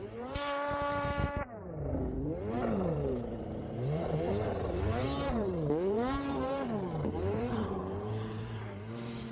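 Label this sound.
snowmobile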